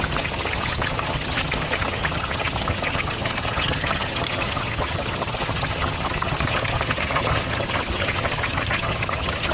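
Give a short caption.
Meat and vegetables sizzling in a small square skillet over a wood campfire, with scattered crackles and pops.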